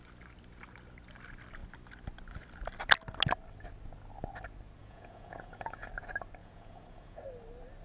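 Muffled underwater sound of a river heard through a submerged camera: low gurgling with scattered crackles and clicks, and one sharp loud knock about three seconds in.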